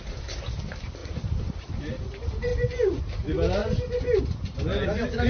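Indistinct people's voices talking off-mic, starting about one and a half seconds in and growing busier near the end, over a low wind rumble and a few light taps.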